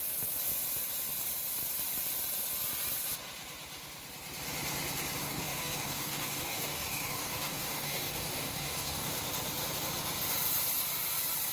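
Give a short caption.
Homemade sawmill bandsaw running, its blade cutting lengthwise through a log: a steady machine drone with sawing noise.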